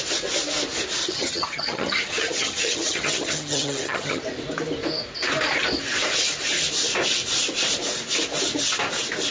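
Steel-wool scourer scrubbing a wet wooden chopping board in quick back-and-forth strokes, about four a second, with a brief pause about four and a half seconds in.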